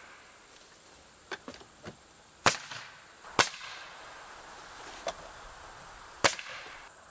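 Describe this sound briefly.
Pneumatic Bostitch coil siding nailer firing nails into lap siding boards.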